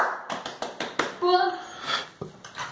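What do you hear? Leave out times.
Short snatches of a voice, broken up by sharp taps and clicks.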